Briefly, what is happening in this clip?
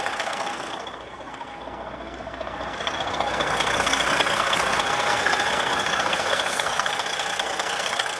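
Detroit Diesel Series 60 12.7-litre inline-six diesel of a Freightliner FLD120 semi tractor running.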